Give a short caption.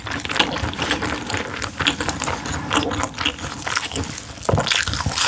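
Close-up eating sounds: chewing and crunching with wet, liquid mouth noises and utensils scraping, a dense run of small sharp clicks throughout.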